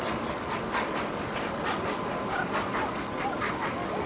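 NSW 32 class steam locomotive 3265 working a departing train, its exhaust beats coming about three a second, with faint crowd voices underneath.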